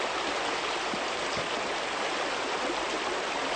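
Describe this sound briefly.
Shallow river rushing over rocks in a riffle.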